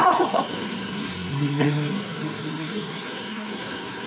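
Handheld hair dryer running steadily, blowing on a client's short hair, with a short burst of voice at the very start.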